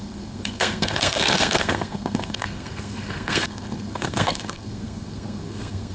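Paper fast-food bag crinkling and rustling as hands reach in and take out an onion ring. The loudest burst comes about one and a half seconds in, followed by a few shorter rustles.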